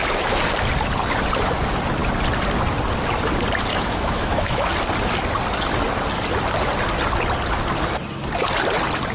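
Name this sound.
bow wave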